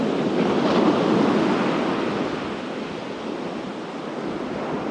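Surf washing up the beach: a wave swells about a second in, then slowly ebbs into a steady hiss.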